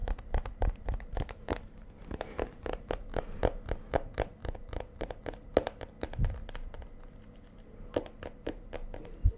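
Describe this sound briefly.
Fingers tapping fast on a smartphone close to a microphone.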